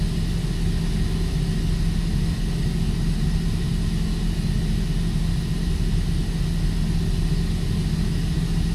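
Steady, loud drone of heavy machinery running, with a deep constant hum and no change in level.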